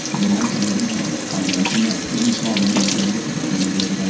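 Kitchen faucet running steadily into a stainless steel sink, the water splashing over soapy hands as the lather is rinsed off.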